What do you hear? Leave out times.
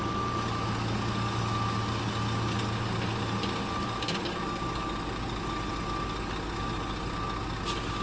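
Reversing alarm on heavy construction machinery giving a steady run of evenly spaced beeps, over the low hum of diesel engines running.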